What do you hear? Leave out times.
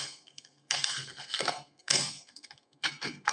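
Utility knife cutting into the thin wall of an aluminum soda can near its bottom.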